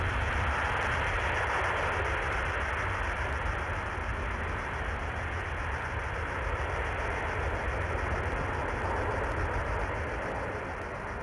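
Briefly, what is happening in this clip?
Loud jet-engine noise from a Lockheed L-1011-500 TriStar's three Rolls-Royce RB211 turbofans as the airliner rolls out on the runway after touchdown, with a deep rumble underneath.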